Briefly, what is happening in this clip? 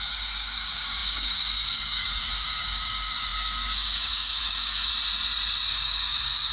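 Piko HO-scale Vossloh G6 model diesel shunter with a DCC sound decoder running with its freight wagons on curved track: a steady high hiss from the small speaker and the wheels on the rails, with faint thin tones above it and no deep engine rumble.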